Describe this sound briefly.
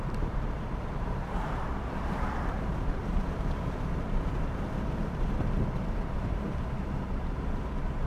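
Road noise inside a moving car: a steady low rumble of engine and tyres.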